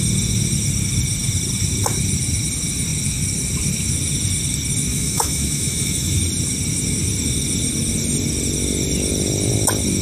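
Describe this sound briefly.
Steady night chorus of insects, several high unbroken trills at once, over a low rumble, with three short sharp clicks spread through it.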